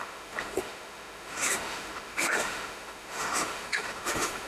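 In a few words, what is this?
footsteps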